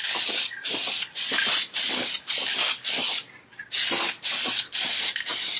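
Aerosol can of high-gloss black enamel spray paint being sprayed in short hissing bursts, about two or three a second, with a brief pause a little past halfway.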